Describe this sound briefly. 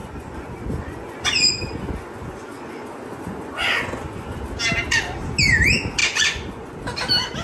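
A parrot squawking: about ten short, sharp calls that each drop steeply in pitch, with uneven gaps and a few bunched close together.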